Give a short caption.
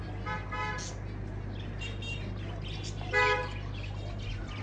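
Caged finches and budgerigars chirping continuously, with a vehicle horn sounding several times.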